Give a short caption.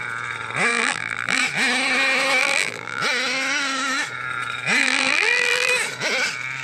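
The small nitro engine of an HPI Savage XL RC monster truck, revving up and down again and again as the truck is driven around.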